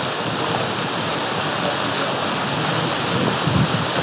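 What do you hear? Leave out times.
Steady splashing of water from a plaza fountain's many spray jets falling into its basin.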